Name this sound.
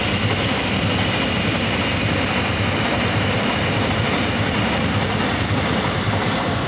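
freight train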